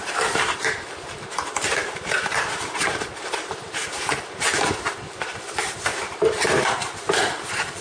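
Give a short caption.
Cardboard packaging being handled: box flaps and inserts rustling and bending, with scattered taps and knocks as a pop filter and shock mount are worked out of the box.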